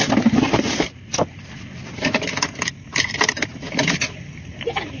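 Handling noise: clusters of clicks, taps and light rattles as small hard objects are picked up, moved and set down. The busiest stretch is in the first second, with one sharp knock about a second in, then a few shorter bursts.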